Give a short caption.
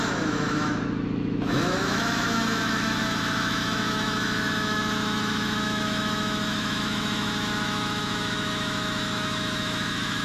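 A motor running with a steady, unchanging hum.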